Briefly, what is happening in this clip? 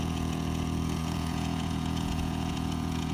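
Two-stroke engine of a backpack power sprayer running steadily at a constant speed while it mists the crop.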